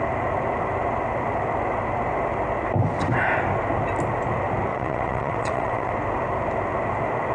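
A soda can set down on the tabletop with a single sharp knock about three seconds in, over a steady background hum.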